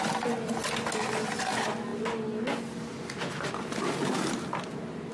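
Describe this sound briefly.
Handling noise from a balsa model-airplane kit: irregular clicks, taps and rustles as parts, paper and scissors are picked up and moved about.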